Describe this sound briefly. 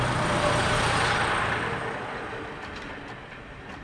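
A diesel triple-header of a Barclay 0-4-0DM shunter, a Ruston LSSH 0-6-0DH shunter and a Class 107 DMU climbing a bank.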